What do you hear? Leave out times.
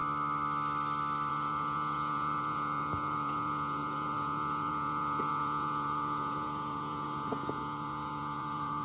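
Workshop machinery running steadily with a constant hum and a high-pitched whine, with a few faint clicks scattered through.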